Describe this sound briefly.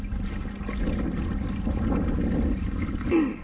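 Kayak moving across the lake: water rushing and lapping against the hull, with wind noise.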